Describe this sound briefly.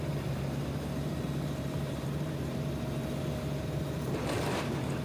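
SANY mini excavator's diesel engine running steadily as the machine works.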